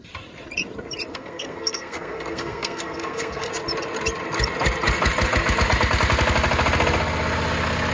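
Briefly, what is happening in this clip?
Single-cylinder diesel engine of a two-wheel power tiller starting: a few light clicks.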